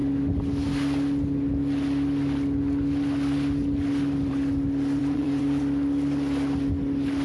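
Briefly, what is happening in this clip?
Engine running at a steady speed, a constant drone.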